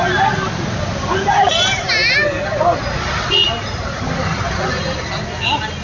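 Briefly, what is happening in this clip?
Street traffic with vehicle engines running in a steady low rumble, under the voices of a crowd of people talking and calling out.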